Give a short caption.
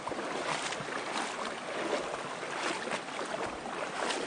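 Shallow river rushing over rock rapids, a steady hiss of moving water.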